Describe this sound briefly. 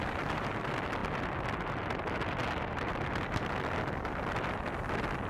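Steady rushing noise of wind on the microphone at the seashore.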